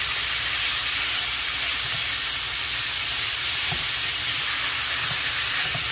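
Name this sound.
frying meat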